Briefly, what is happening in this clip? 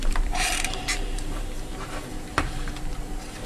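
A small transformer being pushed and turned into a plastic power-adapter housing by hand: scattered clicks and knocks of hard plastic.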